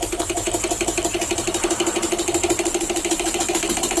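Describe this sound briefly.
Vintage German toy vertical steam engine running under steam from its spirit-fired boiler: a rapid, even mechanical beat with a steady hiss, gradually quickening and getting louder.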